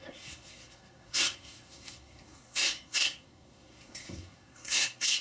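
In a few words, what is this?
aerosol spray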